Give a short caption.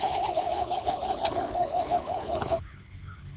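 A fast-wavering, warbling pitched sound with scattered clicks.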